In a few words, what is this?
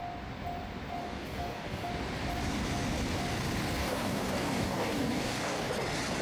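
freight train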